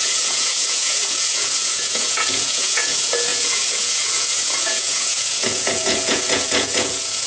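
Diced onions and capsicum sizzling in hot oil in a non-stick pot while being stirred, the utensil scraping and knocking against the pan. A quick run of strokes comes a little after halfway through.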